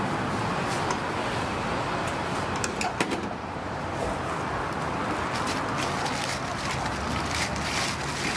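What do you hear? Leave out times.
Steady street traffic noise.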